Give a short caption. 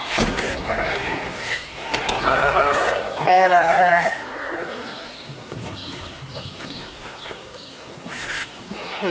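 Sheep bleating again and again.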